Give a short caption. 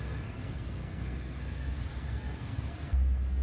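Low rumble of road traffic.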